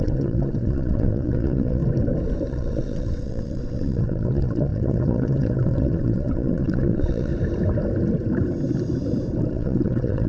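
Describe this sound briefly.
Underwater rumble of water washing over a diver's camera.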